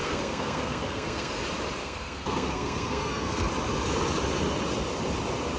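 Small waves breaking and washing up a sandy beach: a steady surf hiss that steps up slightly about two seconds in.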